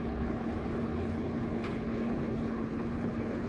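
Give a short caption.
Komatsu PC200 hydraulic excavator's diesel engine running steadily as it works.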